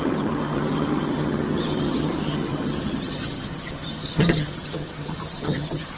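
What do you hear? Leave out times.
Outdoor ambience of birds chirping over a steady high insect drone.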